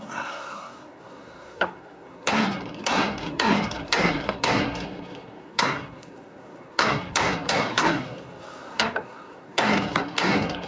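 Small sledgehammer striking the steel of a car's steering centerlink beside a tapered joint, in bursts of several quick metallic blows with short pauses between. The blows are shocking the tapered stud loose from its seat, and the joint is coming free.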